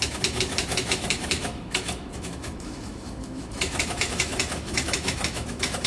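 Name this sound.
keyboard typing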